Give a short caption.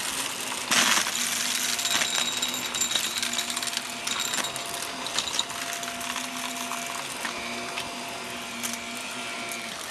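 Shark upright vacuum running while it sucks up a pile of crunchy debris from carpet, with dense rattling and clicking from the bits hitting the inside of the machine.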